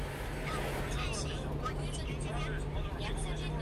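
Steady drone of a one-ton truck's engine and road noise heard inside the cab, with a voice talking underneath it at times.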